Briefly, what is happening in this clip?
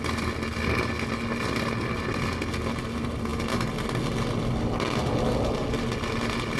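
Arc welding on mobility-scooter bumper pieces: a steady crackling sizzle over a low hum.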